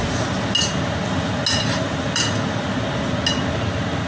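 A metal utensil clinking against a frying pan five times at uneven intervals, each a short, ringing clink, over a steady low hum.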